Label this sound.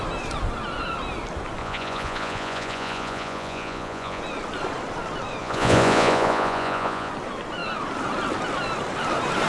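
ocean waves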